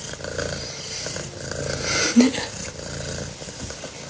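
Kitten purring softly, a low steady purr close to the microphone, with one brief pitched sound about two and a half seconds in.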